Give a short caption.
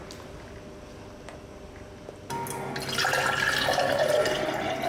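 Water poured in a thin stream into a glass tumbler over ice, splashing and gurgling, its pitch rising steadily as the glass fills.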